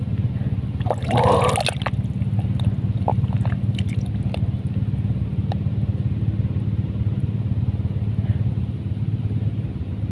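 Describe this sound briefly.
Muddy water sloshing and dripping as a hand works in a flooded eel hole.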